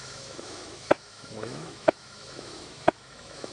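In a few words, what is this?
clicks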